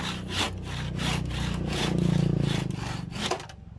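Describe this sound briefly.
Hand saw cutting rapidly through a Millettia leucantha hardwood blank in quick, even strokes, sawing a row of relief cuts down to the marked axe-handle outline.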